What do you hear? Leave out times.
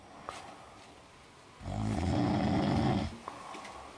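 A man snoring in deep sleep. There are two long snores.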